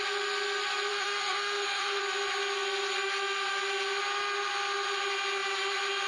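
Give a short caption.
Small 180-size FPV racing quadcopter's motors and propellers whining steadily at a high pitch, heard up close from the onboard camera.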